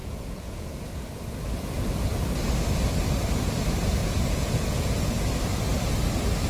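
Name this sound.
waterfall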